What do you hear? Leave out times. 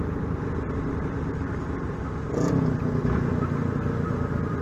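Motorcycle engine running steadily at cruising speed.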